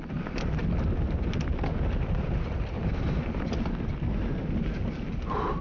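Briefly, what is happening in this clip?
Mountain bike riding fast down a dirt trail: wind rushing over the camera microphone, knobby tyres rolling over loose dirt and leaves, and the bike rattling with many small clicks over the bumps.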